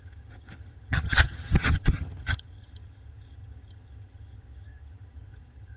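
A burst of rumbling, crackling rustle on the body-worn action camera's microphone, lasting about a second and a half from about half a second in, then a low steady hiss.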